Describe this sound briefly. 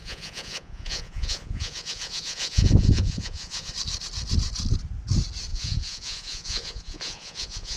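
Hand wire brush scrubbing rusty steel on an old Ferguson potato ridger's frame in quick back-and-forth scraping strokes, taking off surface rust. A few dull low thumps come in between.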